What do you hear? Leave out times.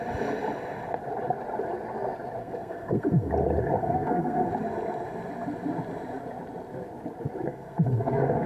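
Scuba regulator breathing underwater.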